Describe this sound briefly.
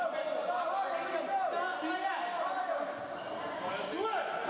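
Futsal match sounds echoing in a large sports hall: a ball being kicked and bouncing on the wooden court in short sharp strikes, over a steady mix of voices calling out.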